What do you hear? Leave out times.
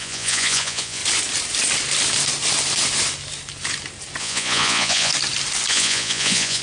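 Dry bamboo stalks, branches and leaf litter rustling and crackling as they are dragged, swung and handled, in dense irregular bursts, with footsteps on the dry leaves.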